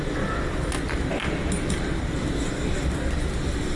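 Low steady background hum with a few faint, sharp clicks just after a second in.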